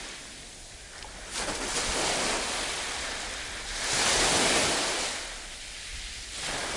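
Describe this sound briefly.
Small waves washing on a sandy shore.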